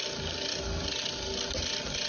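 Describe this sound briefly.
A short knock.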